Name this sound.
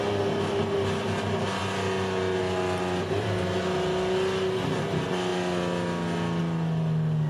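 race car engine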